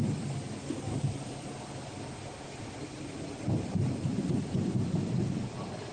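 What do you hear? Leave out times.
Steady running noise of an instant noodle production line's machinery and conveyors, with irregular low rumbling surges that rise and fall several times.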